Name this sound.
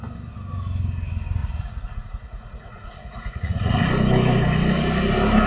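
motor scooter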